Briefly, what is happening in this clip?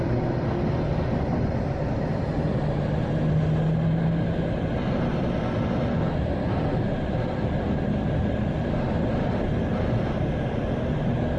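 Electric train heard from inside the car, pulling away and picking up speed.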